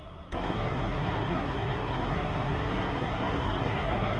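A Peterbilt 362 cabover's Caterpillar 3406B diesel running steadily at a low, even speed. It comes in suddenly about half a second in and holds level after that.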